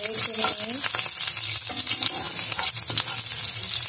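Green chillies and nigella seeds sizzling and spattering in hot mustard oil, a dense continuous crackle. The cook puts the spitting down to a little water on them.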